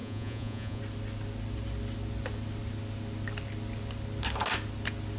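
A few sharp clicks and taps of markers being handled on a wooden table, bunched together about four and a half seconds in, over a faint steady hum.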